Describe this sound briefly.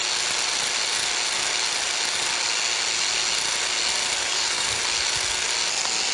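Biax power scraper running steadily, its blade chattering rapidly as it cuts a crosshatch pass across the cast iron cross slide. This is the roughing stage, taking down the high spots that showed up in the contact pattern.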